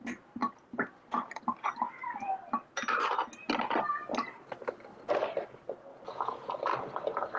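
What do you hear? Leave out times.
Water from a miniature kitchen faucet splashing into a small steel pot of whole mushrooms.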